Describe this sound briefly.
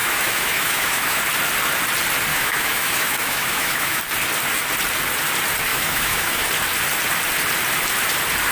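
Heavy rain falling steadily on a tiled roof and a paved yard, an even, unbroken hiss.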